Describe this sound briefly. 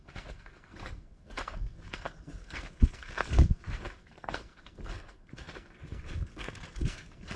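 Footsteps of people walking at a steady pace over packed snow and ice on a footbridge, with a few louder low thumps scattered through.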